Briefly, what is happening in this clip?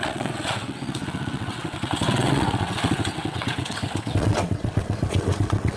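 Small underbone motorcycle engine running as the bike rides up close and stops.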